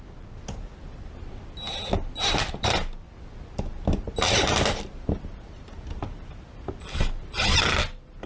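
Cordless impact driver hammering in three short bursts, tightening the nuts on the top lid of a Meyers E-57 snow plow pump.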